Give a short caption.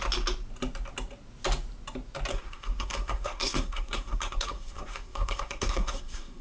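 Typing on a computer keyboard: quick runs of key clicks in several bursts with short pauses between them.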